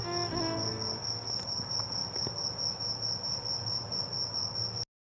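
A steady high-pitched insect trill with an even pulse, over faint background noise. It cuts off suddenly into silence near the end.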